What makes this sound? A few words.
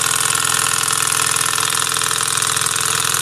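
Stirling engine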